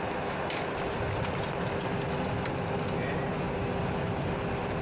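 Boeing 737 Classic full flight simulator's engine and runway rumble during touchdown and landing roll, growing louder about one and a half seconds in, with scattered clicks and knocks.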